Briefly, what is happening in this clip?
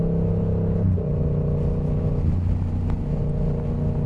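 Yamaha R7 motorcycle with a TOCE full-system exhaust running at a fairly steady engine speed.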